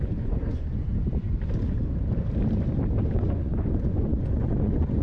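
Wind buffeting an action camera's microphone during a fast downhill mountain-bike descent, a steady roar broken by frequent small knocks and rattles from the bike over bumps.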